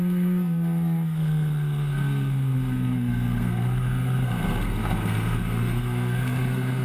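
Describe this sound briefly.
Race truck engine heard from inside the cab, running hard.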